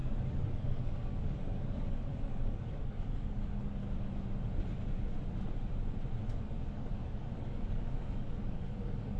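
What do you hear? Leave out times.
Interior ride noise of a Setra S415 LE business diesel bus driving on a country road: steady engine and road rumble, with the engine hum swelling a few times as it pulls.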